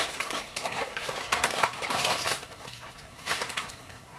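Plastic MRE accessory packet crinkling as it is handled and emptied, in irregular rustles that thin out near the end.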